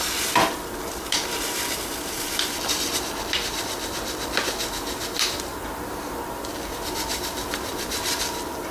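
Dry seasoning shaken from a paper packet into a small glass bowl. The paper rustles with a soft hiss of pouring powder and about six sharp taps in the first five seconds, the loudest about half a second in; the pouring comes back faintly near the end.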